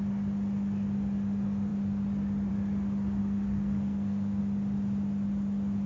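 MSD Metro street lantern humming steadily on one low tone as its freshly fitted 70-watt high pressure sodium lamp, just struck, warms up.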